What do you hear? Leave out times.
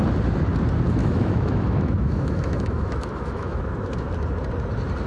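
Wind rushing and buffeting over the action camera's microphone on a moving Honda Bros 160 motorcycle, with its single-cylinder engine running underneath.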